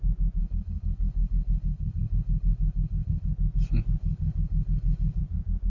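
A deep, throbbing low pulse from the film's soundtrack, beating evenly at about five to six pulses a second. A brief hiss about three and a half seconds in.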